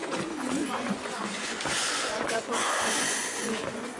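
Indistinct voices of people talking, with a short hiss of noise about three seconds in, the loudest sound here.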